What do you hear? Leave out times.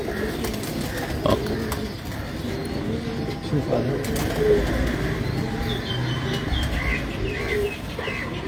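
Domestic pigeons cooing in the background, low repeated calls throughout.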